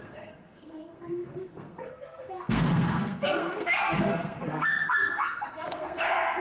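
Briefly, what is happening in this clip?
A dog barking and yipping in repeated excited bursts while running an agility course, with short calls from its handler and a few knocks.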